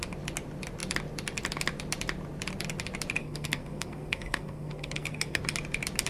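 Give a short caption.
Fast, continuous typing on an Exclusive E8.5 tenkeyless mechanical keyboard with Holy Panda tactile switches: a dense stream of key clacks.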